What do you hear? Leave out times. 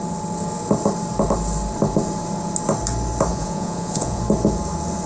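Janoel 12 egg incubator running with a steady faint hum, while its control buttons on the lid are pressed, giving a string of small irregular clicks.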